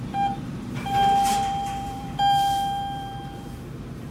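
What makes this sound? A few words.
elevator chime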